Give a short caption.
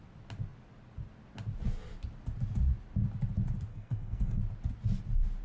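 Typing on a computer keyboard: a quick run of keystrokes.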